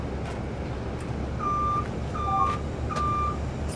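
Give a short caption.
Bus fare card reader beeping as passengers pay on boarding.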